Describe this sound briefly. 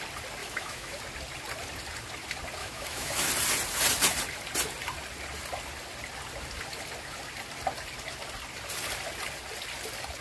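Small, clear stream trickling gently over rocks, a steady soft water sound.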